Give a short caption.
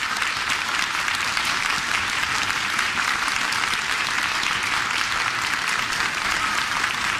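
Theatre audience applauding, a steady dense clapping that holds at an even level.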